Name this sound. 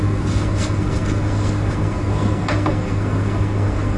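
carrom striker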